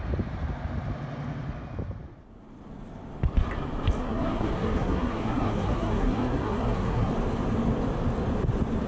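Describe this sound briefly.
Steady heavy-machinery rumble with a low hum at a dam construction site.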